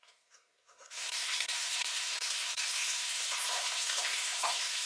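After a second of a few faint soft taps, a steady hiss starts suddenly about a second in. It is flour-dusted beef chunks sizzling in hot oil in a frying pan, being browned.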